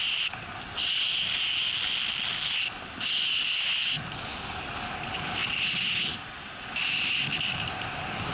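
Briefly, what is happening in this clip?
A snowboard running fast down a snow piste.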